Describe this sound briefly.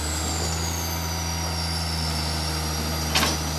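Komatsu hydraulic excavator's diesel engine running under changing load as it digs and swings sand.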